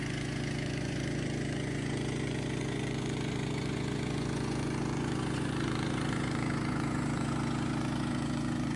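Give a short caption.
Small petrol engine of a 3-inch water pump running steadily, driving the water circulation for hand-drilling a borehole.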